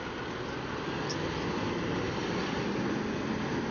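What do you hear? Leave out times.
Road traffic noise with a fire engine's diesel engine working as it moves off.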